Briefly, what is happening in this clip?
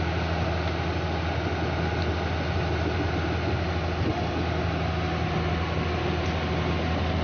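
Steady low diesel engine drone of heavy construction machinery.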